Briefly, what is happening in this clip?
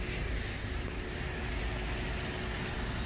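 Road traffic on a rain-wet road: tyres hissing on the wet surface over a low engine rumble, swelling and fading as several cars pass one after another.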